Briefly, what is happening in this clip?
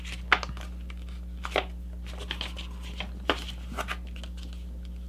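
A sheet of paper rustling and crinkling faintly as a paper airplane's wing is folded down and creased by hand, with scattered sharp crackles as the crease is pressed.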